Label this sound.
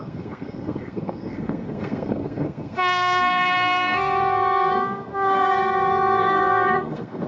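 train horn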